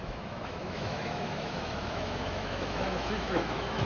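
A car pulling away, its low engine rumble growing louder about halfway through, over street noise, with faint voices near the end.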